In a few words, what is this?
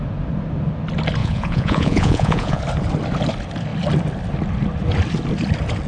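water splash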